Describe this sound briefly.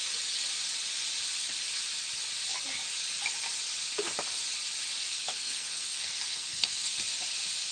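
Buff curry sizzling as it fries in a pot, a steady hiss broken by occasional sharp clinks of stirring.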